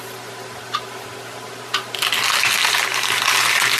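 Small plastic kit parts clicking and a clear plastic parts bag crinkling as they are handled: one small click about a second in, then a dense run of clicks and rustling from about two seconds in.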